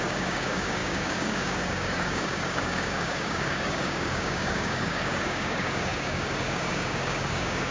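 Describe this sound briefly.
Rushing river water, steady throughout.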